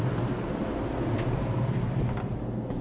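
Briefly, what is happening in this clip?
Steady low hum of a walk-in cooler's refrigeration fan units.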